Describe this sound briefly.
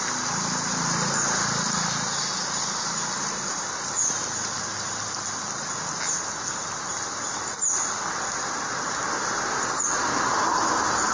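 Outdoor ambience: a steady, high insect drone.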